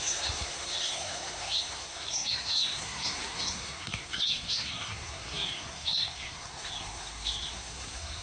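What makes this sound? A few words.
bird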